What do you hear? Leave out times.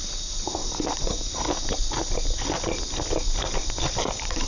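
Close-miked mouth sounds of someone biting and chewing wide, chewy starch noodles in spicy sauce: a run of irregular short clicks and smacks over a steady hiss.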